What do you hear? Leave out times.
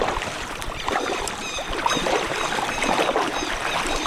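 Kayak being paddled: the paddle blades dipping and splashing in the water, with water washing along the hull.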